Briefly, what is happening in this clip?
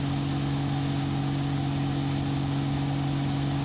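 Aerobatic monoplane's piston engine and propeller running at a steady drone, heard from inside the cockpit with rushing airflow over the canopy.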